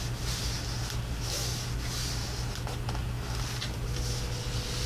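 Cardstock recipe cards being handled and slid into a paper pocket: a soft papery rustle with a few faint, sharp ticks, over a steady low electrical hum.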